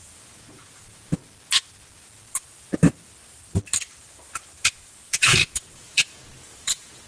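Small plastic Lego pieces clicking and tapping as they are handled and snapped together: a dozen or more scattered sharp clicks at an uneven pace, the loudest a short cluster about five seconds in.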